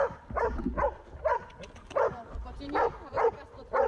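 A dog barking in short, high, repeated yelps, about two a second, without a break.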